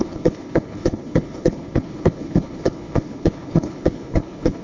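Steady, evenly spaced ticking, about three to four clicks a second.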